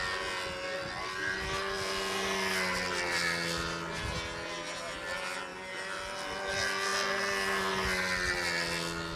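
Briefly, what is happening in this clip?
A control-line stunt model airplane's small engine and propeller running at a steady high speed.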